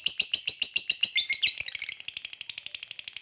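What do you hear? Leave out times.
Lovebird 'ngekek'.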